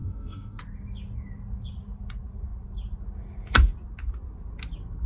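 Scattered light plastic clicks as fingers press the release tabs of a clip on a swirl-flap actuator motor, with one sharper click a little before four seconds in. Faint bird chirps in the background.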